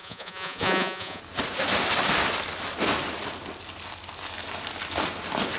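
A plastic-wrapped bag of large-flake wood shavings is dumped into a wooden chicken pen and the shavings are spread by hand. There is a sharp thump about half a second in, then bursts of dry rustling and crackling from the shavings and the crinkling plastic.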